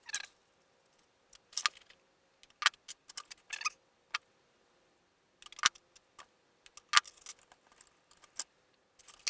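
Irregular sharp clicks and light taps of small parts and a hand tool being handled on a wooden workbench, with short clusters of quick clicks, the loudest a little after the start and twice around the middle.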